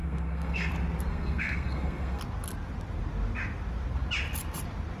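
Four short, harsh animal calls, about a second apart, over a steady low background hum, with a few light clicks in the second half.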